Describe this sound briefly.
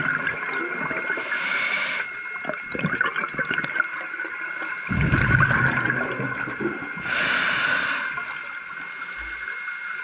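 Scuba regulator breathing heard underwater: short hissing inhalations through the regulator alternate with four longer bursts of exhaled bubbles that rumble and gurgle. A faint steady high whine runs underneath.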